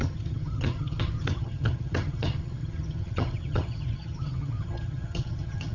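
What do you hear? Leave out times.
A blade shaving and splitting bamboo sticks.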